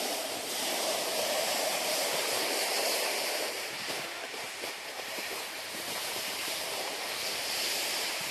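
Steady hiss of a rider sliding downhill over packed snow, with wind rushing across the microphone.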